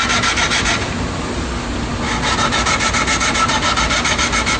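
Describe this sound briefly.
Sandpaper on a straight leveling stick rubbed back and forth lengthwise over an electric guitar's metal frets, leveling the frets across the fretboard.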